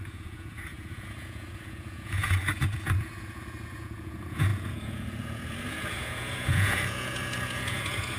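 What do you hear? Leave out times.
Quad's engine running steadily.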